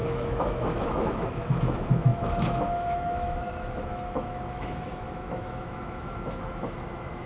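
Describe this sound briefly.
Stockholm metro train running between stations, heard from inside the car: steady rumble of wheels on rail.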